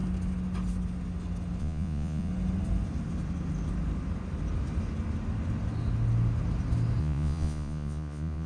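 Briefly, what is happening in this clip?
Engine and road rumble heard from inside a motorhome's cab while driving.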